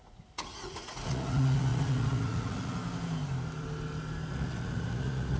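Pickup truck engine running as it creeps forward, towing a trailer-mounted papercrete mixer into position. A single click comes about half a second in, then the engine note comes up and holds steady, easing off slightly about halfway.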